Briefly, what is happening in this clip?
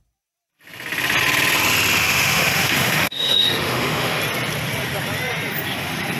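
Busy street noise: motor traffic with vehicle horns honking, mixed with a crowd's indistinct voices.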